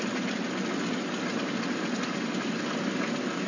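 Steady low machinery rumble from a maple syrup evaporator running in a sugarhouse while the automatic draw-off lets finished syrup out into a stainless tank.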